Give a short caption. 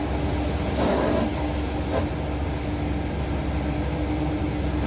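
Jacon concrete line pump and the concrete mixer truck running together, a steady heavy diesel-machinery drone with a constant hum.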